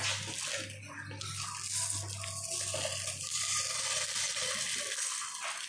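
Wooden spatula scraping and sliding under a fried egg in a Jade Cook non-stick frying pan as the egg is lifted and flipped, over a faint crackling sizzle of eggs frying without oil. A low hum stops about five seconds in.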